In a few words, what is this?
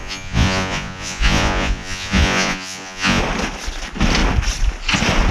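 footsteps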